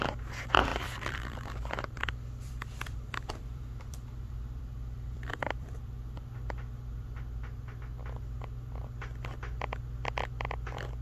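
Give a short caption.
N scale model train running on its layout.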